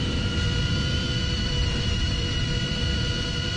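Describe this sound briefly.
FPV quadcopter's brushless motors and propellers whining at a steady, high pitch under a low wind rumble on the drone-mounted GoPro's microphone.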